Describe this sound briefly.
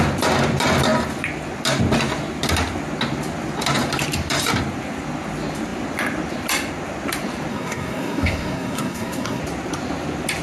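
A steel ladle knocking and scraping on a large steel serving tray as paye meat is broken up and scooped.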